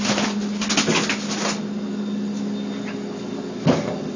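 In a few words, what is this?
knock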